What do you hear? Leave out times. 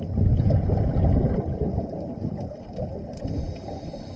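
Scuba diving heard underwater: a dense low bubbling from exhaled air.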